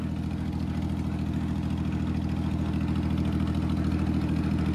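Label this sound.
tractor engine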